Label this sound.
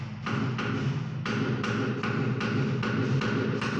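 hammer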